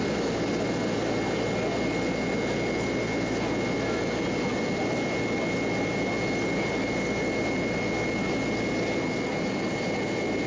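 Steady roar of a Boeing 767-300ER's twin turbofan engines in climb, heard inside the passenger cabin, with a thin steady whine above the deep rush of engine and airflow noise.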